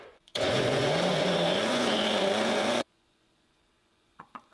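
Electric blender grinding boiled chillies and garlic into sambal: the motor runs loud for about two and a half seconds, its pitch rising as it spins up, then stops suddenly. A couple of light clicks follow near the end.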